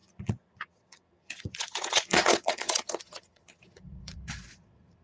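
Trading cards being handled and flicked through in the hands: scattered light clicks, then a dense run of quick card-on-card clicks and rustling for about a second and a half in the middle.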